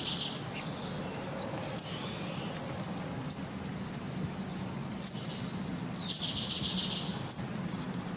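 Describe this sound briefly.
Birdsong: sharp high chirps and short buzzy trills.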